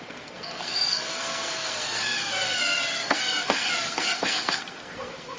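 Cordless drill driving a screw through plywood into a wooden rail. The motor's whine drops slowly in pitch as the screw bites, and near the end it comes in short bursts with a few sharp clicks as the screw is driven home.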